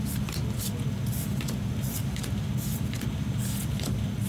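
Trading cards being flipped through by hand, a quick irregular run of soft clicks and slides as each card is moved off the stack, over a steady low hum.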